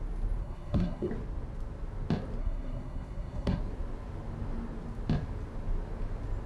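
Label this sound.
water drip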